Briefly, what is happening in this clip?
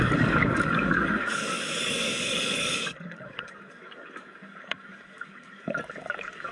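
Scuba diver breathing through a regulator underwater.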